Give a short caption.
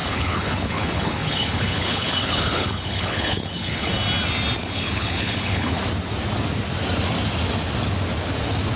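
A large group of Harley-Davidson V-twin motorcycles running together at slow parade pace, with a steady low engine drone. Horns sound several times over it.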